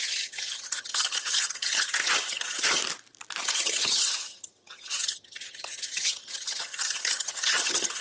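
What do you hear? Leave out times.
Foil trading-card pack wrappers being torn open and crinkled by hand, a continual crackling rustle with many sharp crackles, along with the cards being handled.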